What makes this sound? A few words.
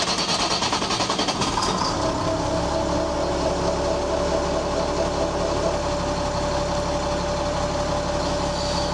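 diesel engine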